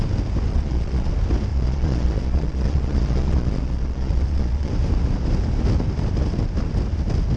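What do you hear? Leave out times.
Wind rushing over the microphone of a camera mounted on a motorcycle cruising at highway speed: a steady low rumble with a constant hiss above it.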